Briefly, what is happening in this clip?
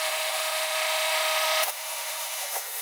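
Electric welding arc crackling and hissing steadily.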